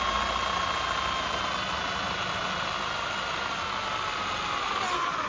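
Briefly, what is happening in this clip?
Power drill running as its bit bores a hole through a motorcycle fairing panel. It starts suddenly.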